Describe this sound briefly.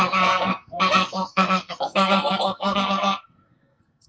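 Domestic geese honking.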